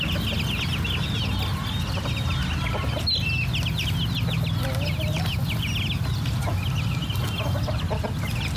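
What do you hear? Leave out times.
A brood of chicks peeping constantly in quick, high chirps, with a hen clucking now and then, over a steady low hum.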